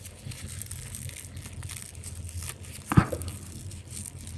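Paper yarn crinkling and rustling as a crochet hook draws it through single-crochet stitches, with one short, louder knock about three seconds in.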